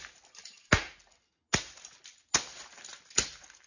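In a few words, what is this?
record player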